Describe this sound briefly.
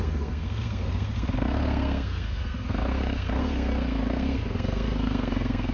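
Honda XR250 Tornado dirt bike's single-cylinder four-stroke engine pulling at low revs up a steep rocky climb.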